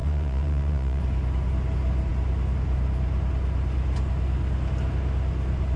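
Steady low drone of a lorry's engine and road noise inside the cab while it cruises along in traffic.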